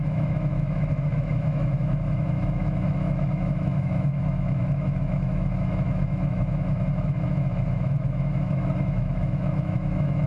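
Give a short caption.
Tow boat's engine running steadily at barefooting speed.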